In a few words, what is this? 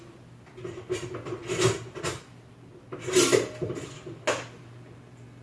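kitchen handling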